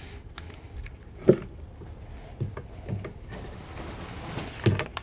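Handling noise as a cable is worked through a gland into a plastic junction box: faint rubbing with scattered small knocks, the loudest about one and a half seconds in and a short cluster near the end.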